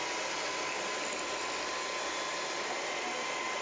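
Electric hand mixer running at a steady speed with a constant whine, its beaters creaming butter with icing sugar for butter icing. It stops abruptly at the end.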